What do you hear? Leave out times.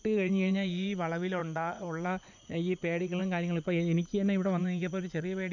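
A man talking in Malayalam, almost without pause, over a steady, unbroken trill of crickets at night.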